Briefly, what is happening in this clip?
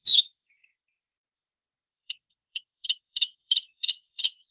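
Common chiffchaff singing.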